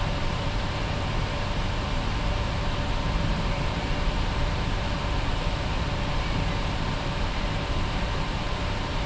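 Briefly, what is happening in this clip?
Steady mechanical hum with an even hiss and a few faint steady tones, like a fan or air conditioning running, with no distinct knocks or clicks.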